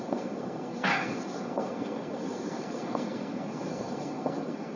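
Marker drawing arrows on a whiteboard: quiet strokes, with a sharp tap on the board about a second in and a few fainter taps after.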